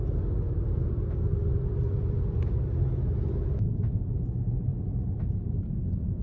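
Steady low rumble of road and engine noise heard inside a moving car's cabin. A faint hum over it fades out about three and a half seconds in, and there are a few light clicks.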